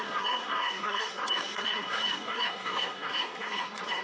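A bird calling in a steady run of short pitched notes, about four a second.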